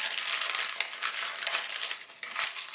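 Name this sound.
plastic bag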